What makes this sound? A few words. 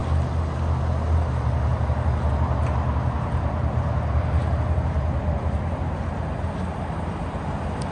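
truck engine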